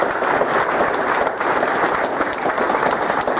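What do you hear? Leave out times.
Audience in a conference room applauding: many people clapping steadily and loudly.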